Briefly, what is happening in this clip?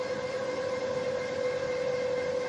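Hydroelectric turbine-generator set running: a steady high whine with a few overtones over a mechanical rumble.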